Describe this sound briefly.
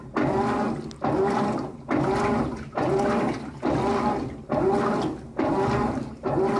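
GE GTW465ASN1WW top-load washer agitating a wash load in soapy water.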